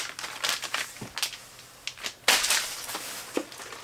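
Rummaging in a cardboard box of packaged fishing lures: plastic bait bags crinkling and rustling against the cardboard, with scattered clicks and knocks and a louder rustle about two and a half seconds in.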